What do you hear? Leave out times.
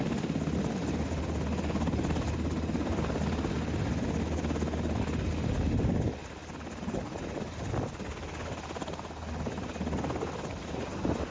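UH-60 Black Hawk helicopters running: the rotor of one turning on the ramp, mixed with another flying off overhead.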